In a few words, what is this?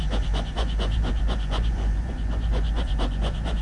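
dog panting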